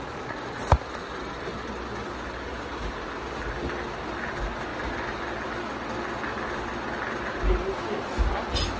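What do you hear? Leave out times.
Handling noise from a phone camera being carried and set down: rubbing and a few sharp knocks.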